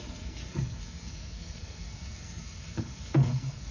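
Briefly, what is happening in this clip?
Milk pouring in a steady stream from a plastic gallon jug into a clay pot of hot cinnamon water.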